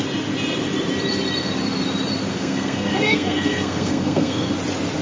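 Lamborghini Huracán's V10 engine idling steadily.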